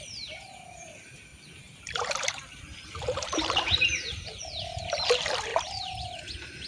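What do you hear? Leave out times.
Several birds calling together: many quick falling chirps high up and a lower call of short notes repeated in series, over a low rumble and a few splashes of water.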